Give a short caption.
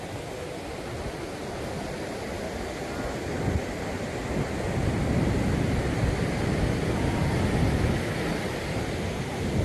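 Ocean surf washing on the beach as a steady rush.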